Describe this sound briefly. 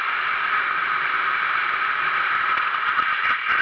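Onboard sound of a Sodi RT8 kart racing, its 390cc four-stroke engine running hard at speed, with a steady rushing noise. The level stays nearly even throughout.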